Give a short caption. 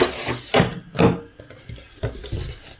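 Packaging on a cardboard gimbal box being cut with a utility knife and torn away, with tearing and crinkling noise in two longer stretches. Scattered clicks and knocks come from the cardboard box being handled and its sleeve slid off.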